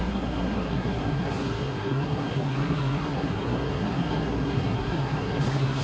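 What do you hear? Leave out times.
LA Metro light rail train running in an underground station.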